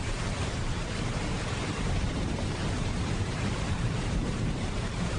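Steady heavy rain, a dense even hiss with a deep continuous rumble underneath.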